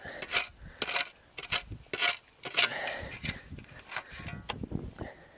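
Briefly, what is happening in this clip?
Steel shovel blade repeatedly scraping and chopping into gravelly soil, with sharp scrapes and clinks as it strikes stones and lifts earth.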